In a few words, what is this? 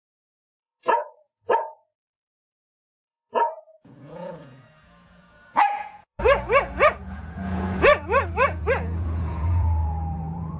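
dog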